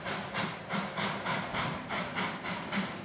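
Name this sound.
steam locomotive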